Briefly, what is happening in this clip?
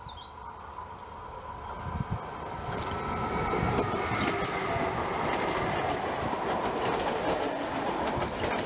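Double-deck electric passenger train passing close by.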